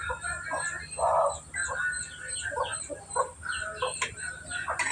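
Chickens clucking, mixed with short high chirps, and a few light clicks of a spoon scooping milk powder.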